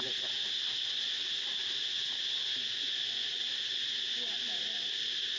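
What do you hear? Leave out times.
Steady, high-pitched drone of a chorus of insects in the surrounding vegetation, unbroken and even in level.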